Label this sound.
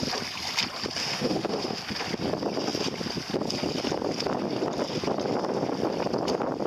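wind noise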